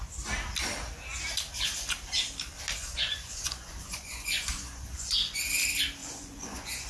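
A person chewing and smacking while eating, with many small scattered clicks and snaps.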